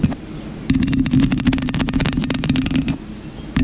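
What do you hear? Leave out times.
Long fingernails scratching the black foam cover of a microphone, close and loud.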